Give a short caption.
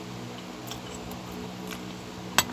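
Metal spoon and fork clinking and scraping against a ceramic bowl while eating, in scattered irregular clicks.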